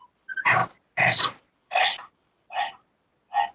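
An animal's short calls, six in a row about two-thirds of a second apart, the first two loudest and the rest growing fainter.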